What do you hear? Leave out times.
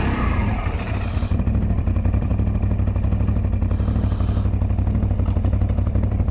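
Can-Am Outlander ATV engine running steadily along the trail, a low rumble pulsing rapidly and evenly.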